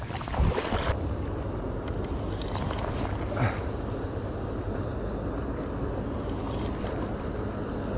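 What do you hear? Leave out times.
Water lapping and sloshing against shore rocks, with scattered knocks and the handling of a spinning rod and reel being cranked.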